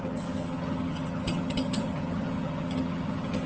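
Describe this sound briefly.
Monarch 10EE lathe running unloaded on a warm-up run, giving a steady hum of several even tones. A few short clicks sound over it.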